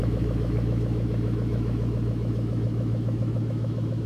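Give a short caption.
2013 Shelby GT500's supercharged 5.8-litre V8 running at idle through a Magnaflow off-road race exhaust, a steady deep pulsing burble with no revving. It fades a little as the car moves off at low speed.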